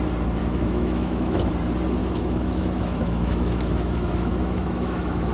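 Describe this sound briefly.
JCB backhoe loader's diesel engine running steadily under load as the machine works loose rock, with a few faint clanks.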